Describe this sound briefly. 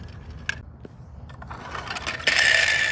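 Plastic Lego Duplo toy cars being handled and rolled: irregular rattles of small plastic wheels and sharp clicks of plastic parts.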